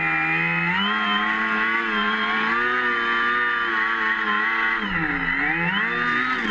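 Two brushless electric motors driving 12-inch propellers on a foam-and-fiberglass RC airboat, running at speed. Their pitch dips and climbs back as the throttle changes, once near the start and again about five seconds in.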